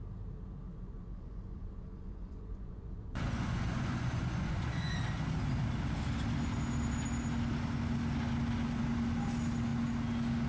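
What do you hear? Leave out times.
A heavy truck engine running at a steady speed with road traffic around it, its hum stepping up in pitch now and then.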